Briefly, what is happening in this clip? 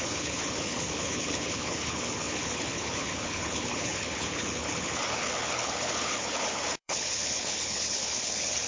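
Mahindra tractor engine running steadily, driving a paddy thresher whose drum keeps up a continuous mechanical din as rice bundles are threshed.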